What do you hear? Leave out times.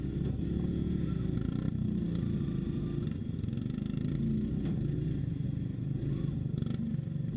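Modified racing lawn mower's engine heard from the driver's seat, revving hard with its pitch rising and falling again and again as it is driven around the dirt track.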